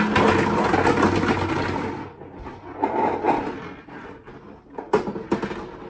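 Small balls rolling and rattling inside a large clear plastic water-cooler jug as it is spun, loud for about three seconds and then quieter. A couple of sharp knocks about five seconds in as a ball is tipped out.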